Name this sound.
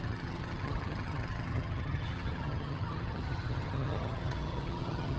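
street traffic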